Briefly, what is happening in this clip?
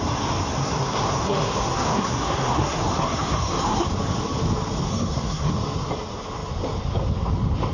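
Steam-locomotive-hauled train of two 14-series passenger coaches passing slowly through yard track: steel wheels clacking over rail joints and points.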